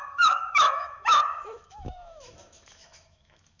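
Puppies barking: four quick, high yapping barks in the first second and a half, then a single falling whine.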